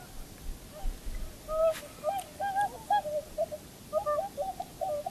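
Whooper swans calling from across open water: short, wavering trumpeting calls, sparse at first and then coming in quick overlapping succession from about two seconds in. A single faint click about two seconds in.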